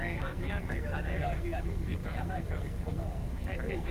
奎璧山地質公園, Penghu County - Tourists
At the beach, Tourists
Zoom H2n MS+XY